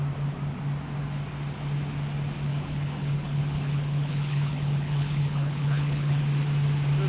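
Boat motor running with a steady low hum, with wind buffeting the microphone; a rushing noise grows louder from about halfway through.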